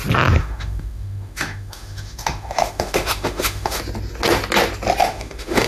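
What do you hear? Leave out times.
Thin clear plastic deli tub and its lid being handled and pressed at the rim by hand, giving crinkling and irregular sharp plastic clicks as the lid is worked onto the tub without snapping shut.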